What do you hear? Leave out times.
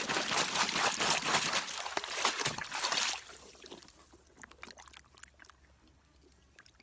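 Water splashing and sloshing in bursts as a muddy plastic toy car is swished and scrubbed by hand in pond water.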